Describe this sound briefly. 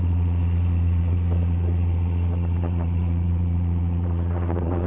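Engine of an open-sided tour vehicle running steadily with a low, even drone as it carries passengers along the beach.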